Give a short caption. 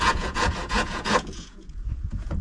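Hand saw cutting through wood in rapid, regular back-and-forth strokes, in three long bouts with short pauses between them.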